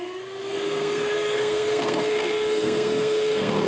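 Electric stand mixer running, its beaters whisking egg-and-sugar cake batter in the bowl. The motor's whine rises in pitch as it gets up to speed, then holds steady.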